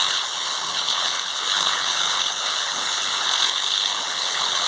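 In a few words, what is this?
electric toothbrush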